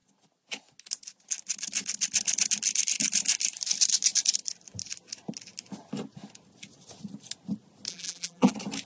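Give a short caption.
Small wooden parts being handled and fitted together: scattered clicks, taps and light clatter, broken by several short bursts of hissing noise.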